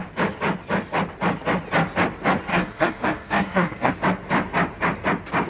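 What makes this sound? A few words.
steam locomotive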